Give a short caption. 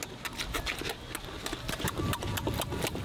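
A person eating raw cucumber and shrimp salad close to the microphone.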